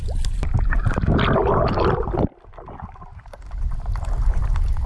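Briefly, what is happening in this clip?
Water sloshing and gurgling around a waterproof camera as a snorkeller takes it from the waterline down under a sailboat's hull, with muffled underwater noise.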